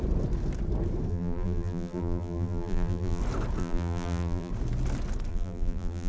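Strong wind from a nearby tornado buffeting the microphone: a loud, deep rumble that surges and eases in gusts.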